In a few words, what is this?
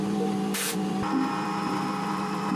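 spray bottle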